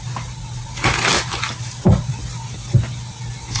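A deck of tarot cards being shuffled by hand: a few short taps and a brief rustle of cards about a second in.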